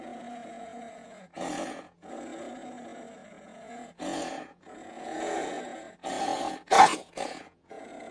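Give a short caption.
Made-up 'wolf spider' sound: rough animal growls and roars in short broken stretches.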